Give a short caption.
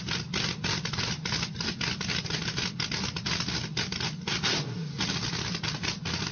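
Supercharged engine of a 1980s rear-engine dragster idling loudly, with an uneven firing beat.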